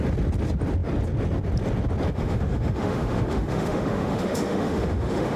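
Wind buffeting the microphone together with the road rumble of a moving vehicle, a loud, steady rushing noise heard from inside the vehicle beside the side window.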